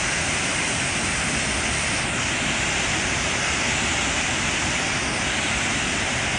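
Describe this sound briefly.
Water pouring over a dam's overflow spillway: a steady, even rush of falling water.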